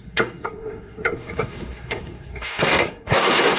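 Impact wrench hammering in two short loud bursts near the end, taking a 15 mm brace bolt out of the K-member, after a few light clicks of the tool and socket being handled.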